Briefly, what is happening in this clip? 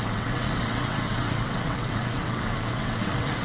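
Food sizzling on a commercial flat-top griddle over a steady low hum of kitchen ventilation, with a few brief clinks of pans.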